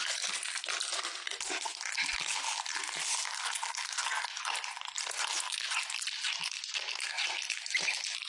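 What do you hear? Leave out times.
Tabby cat chewing and tearing at a large chunk of raw beef, close-up: a dense run of crunching, tearing and clicking mouth sounds.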